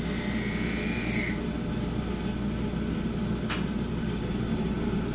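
Baldor bench buffer motor running steadily with a low hum while a knife blade is stropped on its slotted cardboard wheel charged with white rouge. The blade on the wheel adds a high, thin whine that stops about one and a half seconds in. A single sharp click follows about three and a half seconds in.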